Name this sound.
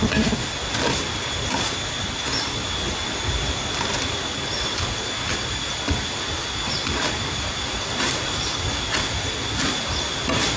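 hoe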